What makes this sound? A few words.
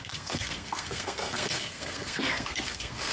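footsteps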